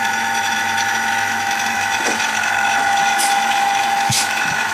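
A machine running with a steady high whine made of several fixed tones, with a few faint clicks.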